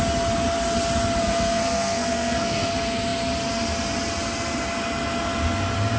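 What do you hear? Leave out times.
Electric inflatable blower running steadily as it fills a bounce house: a constant motor whine over a low rush of air.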